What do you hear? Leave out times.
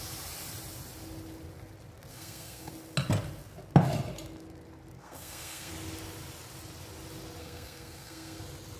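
Appam batter sizzling as it hits a hot appam pan.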